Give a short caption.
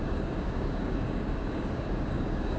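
Steady road and engine noise inside a moving car's cabin.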